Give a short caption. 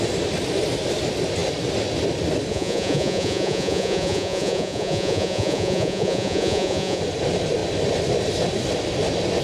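Cars of a Lake State Railway freight train (boxcars, tank cars and covered hoppers) rolling past: a steady, loud rolling noise of steel wheels on the rails.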